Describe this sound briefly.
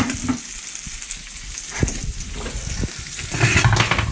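Sliced abalone sizzling in a non-stick frying pan, with a spatula stirring and scraping through the pieces in two spells.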